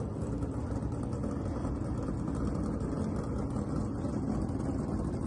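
Dirt late model race car engines running loud and steady at a dirt track.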